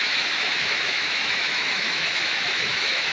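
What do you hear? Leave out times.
Steady rush of water running down a rock sluice channel, an even hiss that holds at one level throughout.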